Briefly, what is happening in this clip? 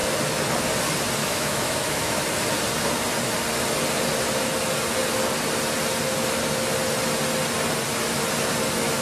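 Stone flour mills running in a mill hall: a steady, even machine noise with a constant hum running through it.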